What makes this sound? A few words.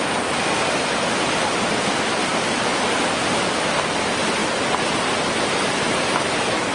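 rapids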